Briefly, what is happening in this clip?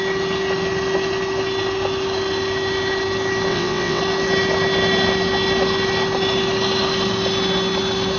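Wet/dry shop vacuum running steadily to power a bucket bee vacuum, a constant motor whine over the hiss of air drawn through the hose.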